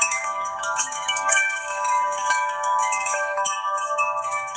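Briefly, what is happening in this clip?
Many hanging metal tube wind chimes ringing together as a hand sets them swinging, with many overlapping sustained tones.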